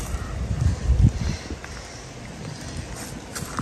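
Low thumps and rumble from a handheld camera being moved and handled, loudest in the first second or so, with a sharp click at the very start, then a faint, even outdoor background.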